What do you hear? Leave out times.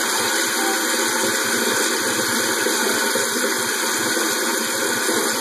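Water running steadily from a bathroom tap into the sink, an even rush.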